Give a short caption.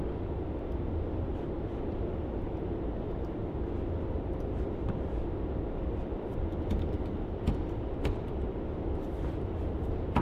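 Steady low rumble of background noise with a faint steady hum, and a few faint scattered clicks.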